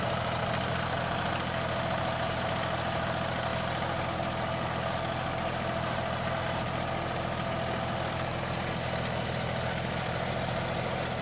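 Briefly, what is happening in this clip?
TYM T233 compact tractor's diesel engine running steadily while its backhoe is worked, with a thin steady higher tone over the engine note.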